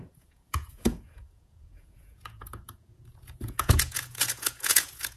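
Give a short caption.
MoYu RS3M 2020 magnetic 3x3 speedcube being turned rapidly in a speedsolve: a fast, continuous clatter of plastic layers clicking.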